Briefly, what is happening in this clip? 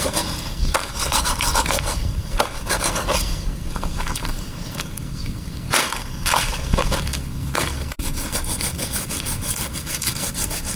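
Large kitchen knife scraping and sawing through stingray skin and flesh, with a few sharp knocks of the blade against a wooden chopping block.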